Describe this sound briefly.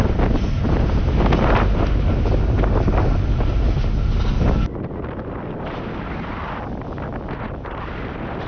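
Wind buffeting the microphone on the open deck of a moving car ferry, a dense low rush.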